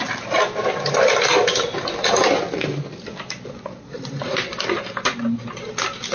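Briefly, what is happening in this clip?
Crumpled aluminium foil crinkling and rustling as it is pulled off a sealed clay cooking pot, opening it after dum cooking.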